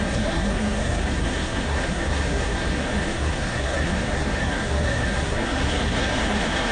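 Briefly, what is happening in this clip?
c2c Class 357 Electrostar electric train standing at the platform, its onboard equipment giving off a steady hum and whine with a few held tones.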